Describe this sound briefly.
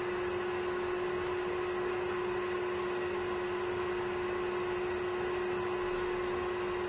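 Nasal aspirator's suction motor running steadily without a break: a constant hum with one steady tone under an even whirring hiss.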